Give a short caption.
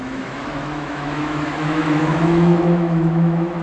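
A car passing on a nearby road.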